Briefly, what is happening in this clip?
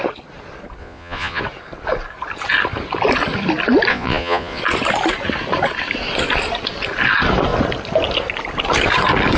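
Water splashing and sloshing in irregular bursts as a small brook trout is brought in on the line.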